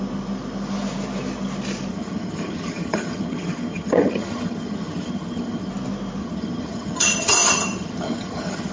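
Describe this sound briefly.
Silicone spatula knocking and scraping against a stainless steel mixing bowl as soft cookie dough is divided into it.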